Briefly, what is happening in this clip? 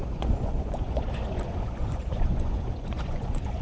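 Wind buffeting the microphone over choppy seawater, a steady low rumble with water sloshing, and faint scattered ticks throughout.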